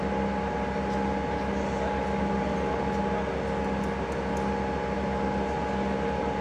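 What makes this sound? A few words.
machinery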